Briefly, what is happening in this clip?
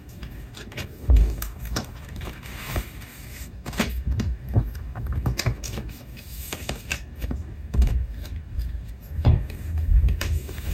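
Clear plastic binder pages rustling and crinkling as photocards are slid into and out of their pockets.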